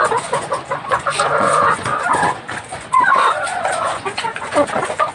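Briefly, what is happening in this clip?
A flock of caged white laying hens clucking continuously, many birds calling over one another, with frequent sharp clicks and taps mixed in.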